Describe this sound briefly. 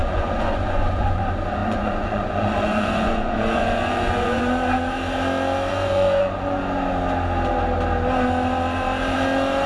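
Alfa Romeo 156 GTA's 3.2-litre V6 racing engine running hard under load, heard from inside the stripped-out cabin: the engine note climbs through the revs and drops back at each gear change, several times over, over a steady low rumble of road and wind noise.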